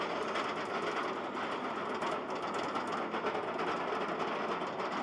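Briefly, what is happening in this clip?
B&M wing coaster train running along the track.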